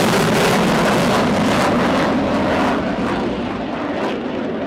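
F/A-18 Hornet's twin jet engines making a loud, rushing roar on a fast low pass. The roar falls off about three seconds in as the jet moves away.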